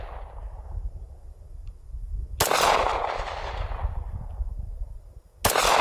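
Two shots from a 9mm Sig Sauer P226 Legion pistol, about three seconds apart. Each sharp crack is followed by a long echo rolling off across the range.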